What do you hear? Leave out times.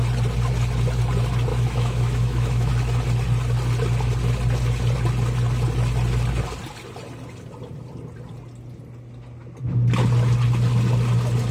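Praxis twin-tub washing machine's wash tub agitating water on the normal setting.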